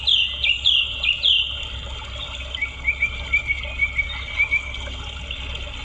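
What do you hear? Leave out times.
A songbird singing in short, repeated phrases of quick high chirps and fast trills.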